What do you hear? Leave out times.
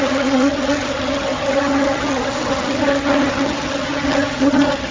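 A colony of wild honeybees buzzing in a dense, steady hum as their comb is dug out of a cavity in the ground, the bees disturbed and flying around the nest.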